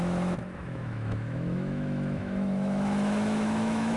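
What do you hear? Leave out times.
BMW 318is four-cylinder engine pulling at speed, its pitch climbing slowly.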